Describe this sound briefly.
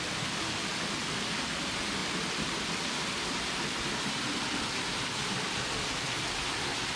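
Grotto Falls, a waterfall, pouring onto rock close by: a loud, steady rush of falling water with no breaks.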